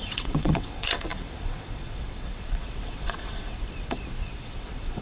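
Fishing gear being handled in a kayak: a few sharp, isolated clicks and taps from the rod, reel and hull while a bait is flipped, the loudest a little over a second in, over a faint outdoor background.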